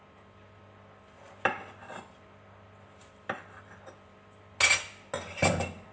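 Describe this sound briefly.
Kitchen knife cutting through rolls and knocking on the cutting board: a handful of sharp, irregular knocks.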